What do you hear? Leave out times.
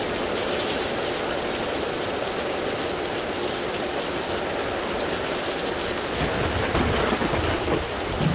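Heavy rain pouring steadily, with thunder rumbling several times.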